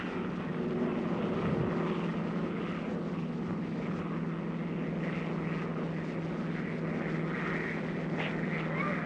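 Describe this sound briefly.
Propeller airliner engines droning.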